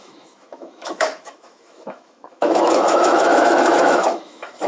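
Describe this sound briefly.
Sewing machine stitching darts in four short runs, each speeding up and slowing down again.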